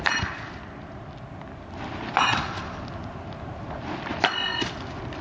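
Throwing knives striking a pine trunk, three hits about two seconds apart, each with a short metallic ring.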